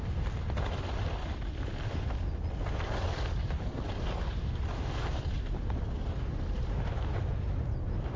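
Wind buffeting the microphone of a camera moving fast along a snowy track, a steady low rumble, with a swish of snow that swells about once a second.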